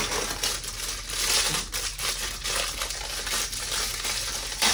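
Packaging crinkling and rustling as it is handled and pulled open, with one sharp click near the end.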